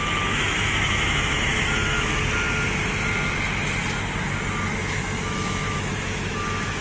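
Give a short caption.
Road rollers' engines running while compacting fresh asphalt, with a reversing alarm beeping steadily.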